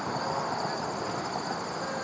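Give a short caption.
Insects in the grass trilling steadily, a continuous high-pitched chorus over faint outdoor background noise.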